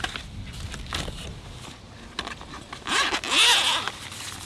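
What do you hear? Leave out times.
Handling noises: scattered sharp clicks and scraping.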